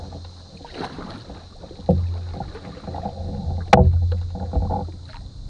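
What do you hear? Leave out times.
Canoe paddling: paddles dipping and pulling through the water in repeated strokes, with several loud, sharp knocks against the canoe.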